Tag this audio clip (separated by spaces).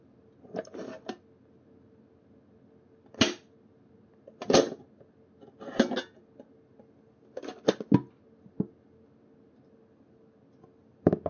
click closing hit impact lid metal small thud